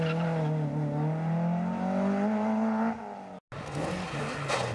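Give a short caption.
Peugeot 205 rally car's four-cylinder engine at full throttle, its note climbing steadily as it accelerates past and away.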